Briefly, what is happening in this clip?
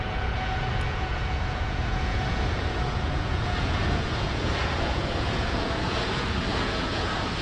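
Jet aircraft noise: a loud, steady low rumble with a high whine.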